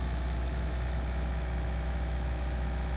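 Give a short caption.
MQ Power WhisperWatt 25 diesel generator with its Isuzu 2.2 L diesel running at a steady speed, a constant low hum with steady engine tones.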